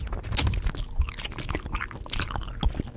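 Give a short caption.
Close-miked chewing gum: a dense, irregular stream of sharp mouth clicks and smacks from chewing.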